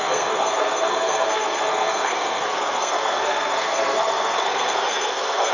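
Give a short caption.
Steady, high-pitched chorus of insects droning without a break.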